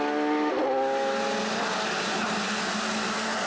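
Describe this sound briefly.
Race car engine at high revs as an open-wheel single-seater accelerates uphill, its pitch climbing between several quick gear changes.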